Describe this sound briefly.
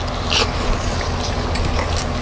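Close-miked chewing of a mouthful of food, with a few sharp wet mouth clicks and smacks scattered through, over a steady low hum.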